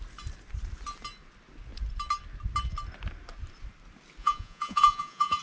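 A bell worn by a sheep clinks irregularly as the sheep walks along the trail, in clusters, busiest near the end. Soft footsteps thud on the path underneath.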